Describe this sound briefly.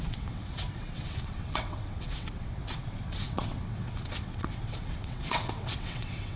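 Tennis ball struck by a racket.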